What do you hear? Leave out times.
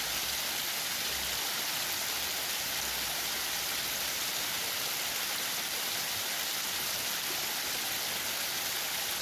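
Creek water running and splashing over small cascades between flat rock ledges: a steady, even rushing hiss.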